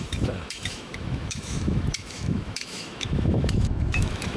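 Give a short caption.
Steel chisel driven into rock with a hand hammer, cutting around a fossil.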